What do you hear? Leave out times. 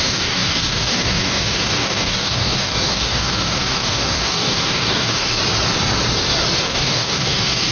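Aerosol spray paint can spraying in one long, unbroken hiss.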